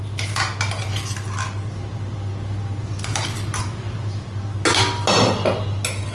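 A metal spoon scraping and tapping against steel bowls as thick mango paste is scooped out onto flour, with a couple of sharper clinks about five seconds in.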